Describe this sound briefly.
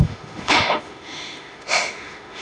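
A runner's breathing: a few short, noisy exhales.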